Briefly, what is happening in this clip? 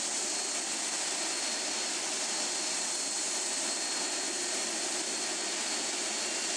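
Airbus A330-200's General Electric CF6 turbofans whining at taxi idle as the airliner rolls slowly onto its stand: a steady, loud jet rumble with a high whine on top.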